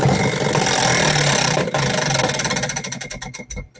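Tabletop prize wheel spinning, its rim pegs clicking past the pointer: a fast rattle at first that slows steadily into separate clicks and stops near the end as the wheel winds down.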